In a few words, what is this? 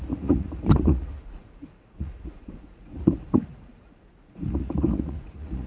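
water splashing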